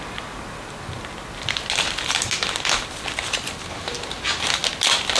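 Packaging crinkling and rustling in short irregular stretches as it is handled, starting about one and a half seconds in and loudest about four and a half seconds in.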